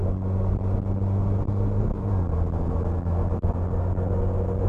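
Honda Rebel 250's parallel-twin engine running steadily at cruising speed under wind noise on a helmet-mounted microphone; its pitch drops slightly about two seconds in.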